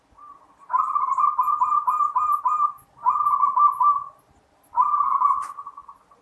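Zebra dove (perkutut) cooing in three phrases of rapid, rolling coos. The first starts about a second in and lasts some two seconds; two shorter ones follow.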